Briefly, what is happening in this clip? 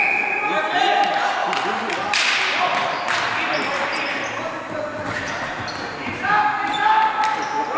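Ball hockey play on a hard gym floor: the ball and sticks clack and smack against the floor and boards again and again, ringing out in the large hall, with voices calling out over the play.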